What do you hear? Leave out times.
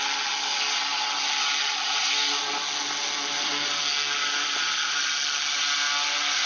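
Easy-Kleen gas-powered hot-water pressure washer running with its high-pressure jet hissing against a steel excavator track.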